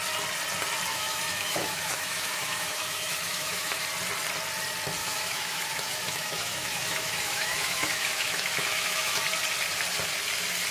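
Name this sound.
frying fish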